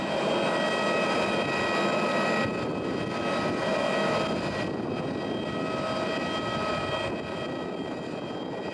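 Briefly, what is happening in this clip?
Jet airliner parked at the gate, running.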